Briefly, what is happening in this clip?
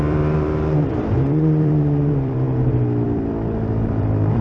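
Onboard sound of a single-cylinder FR450GP race motorcycle engine at racing speed.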